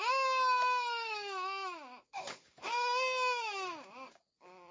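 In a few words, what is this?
child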